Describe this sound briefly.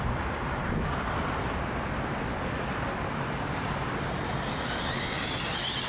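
Arrma Infraction 6S RC car's brushless motor and tires on a full-speed run.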